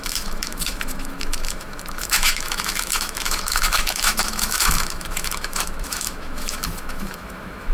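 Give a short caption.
Silver foil wrapper of a trading-card pack crinkling and tearing as it is pulled open by hand, a dense run of sharp crackles.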